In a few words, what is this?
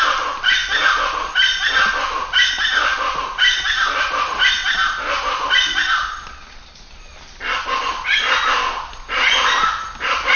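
animal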